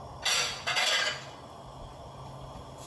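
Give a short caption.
A metal ladle stirring a pot of soup, knocking and clinking against the pot.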